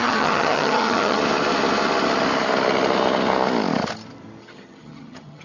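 Chainsaw cutting a thin round off the top of a log. It comes in abruptly at full speed, its pitch sags steadily as the chain works through the wood, and it stops suddenly about three and a half seconds in.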